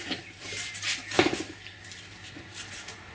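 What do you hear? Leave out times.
Scattered clicks and knocks of plastic spring clamps and a wooden board being handled as the glued foam layers of a seat pad are clamped under pressure.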